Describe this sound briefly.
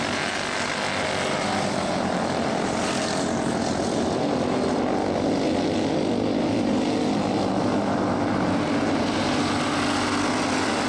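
A pack of dirt-oval racing karts with small single-cylinder flathead engines running at racing revs. Several engines overlap, their pitches bending up and down and swelling and fading as the karts pass and go around the track.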